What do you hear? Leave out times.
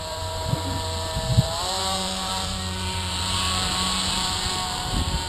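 Electric motor and propeller of an RC paramotor pilot whining in flight, its pitch stepping up and down with the throttle.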